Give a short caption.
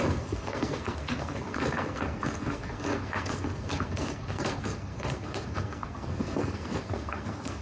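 Kittens' claws and paws scrabbling on a cat scratcher ramp and carpet as they wrestle. It is an irregular run of quick soft clicks, taps and scratches.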